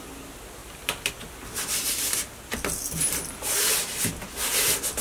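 Hands pressing and smoothing a cork sheet onto a cupboard door, making several short rubbing swishes with scattered light clicks and clinks.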